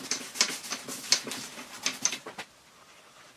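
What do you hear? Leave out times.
Hands-on handling noise: scattered clicks and knocks.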